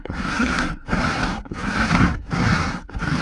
Forest Garden, UK - 2-person crosscut
2 June, 19:58